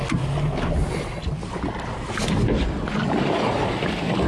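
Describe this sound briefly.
Wind buffeting the microphone over an uneven low rumble of water against a small boat's hull, with scattered sharp clicks and knocks.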